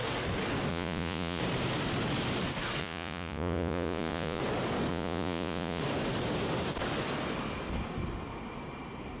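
JR East E956 ALFA-X Shinkansen test train passing through a station at high speed: a loud, steady rushing noise that fades near the end as the train moves away.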